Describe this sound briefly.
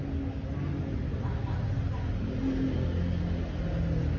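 Steady low background rumble with no distinct events, holding an even level throughout.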